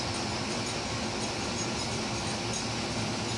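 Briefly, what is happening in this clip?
Steady, loud drone of offshore drilling rig machinery: a constant low hum under even rushing noise.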